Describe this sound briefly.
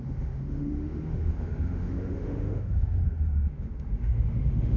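Car engine and road noise heard from inside a moving car: a steady deep rumble.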